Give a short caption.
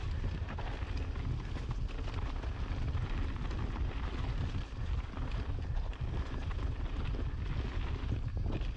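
Wind rushing over the camera microphone together with mountain bike tyres rolling down a rocky, slate-strewn trail, a steady loud rumble broken by frequent knocks and rattles from the bike hitting rocks.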